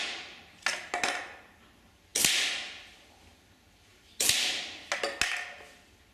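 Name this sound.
air rifle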